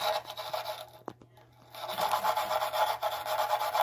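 Wire brush scrubbing rust and corrosion off the threaded water-line connection on top of a water heater, in rapid back-and-forth strokes. The scrubbing breaks off for about a second near the start, then resumes.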